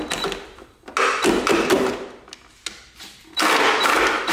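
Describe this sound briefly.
DeWalt 20V cordless drill boring through the car's sheet-metal body, run in several long bursts with short pauses between them.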